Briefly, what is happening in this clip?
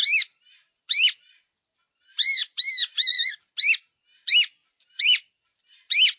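Cockatiel whistling.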